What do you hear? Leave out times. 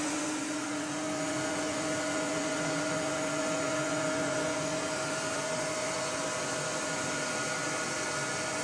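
Rosa Linea Avion 11-7 grinding machine running: a steady mechanical whir with several steady tones on top.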